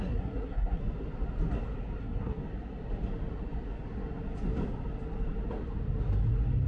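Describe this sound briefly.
KiHa 54 diesel railcar running along the line, heard from inside the car: a steady low engine drone and rumble.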